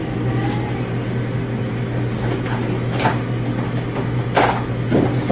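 Kitchen cooking sounds: a steady low hum, with a few light clicks and one sharp knock about four seconds in.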